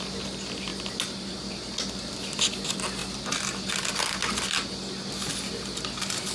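Pages of a small photo book being turned by hand: soft papery rustles and a few sharp ticks, busiest from about the middle to just before five seconds in. A faint steady low hum sits underneath.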